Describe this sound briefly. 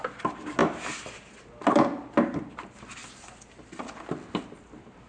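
Handling noise of a metal robot leg being fitted to the torso: irregular knocks, clicks and scrapes as the leg is slid along its dowel pins and pushed home onto its connector, with rustling of gloved hands.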